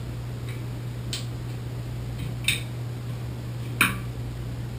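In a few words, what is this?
hand tools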